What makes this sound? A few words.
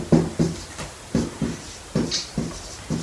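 whiteboard marker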